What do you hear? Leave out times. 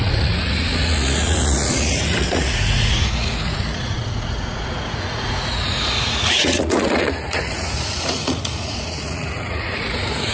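Brushless electric motor of a Traxxas TRX-4 Sport RC truck whining, rising and falling in pitch several times as it drives.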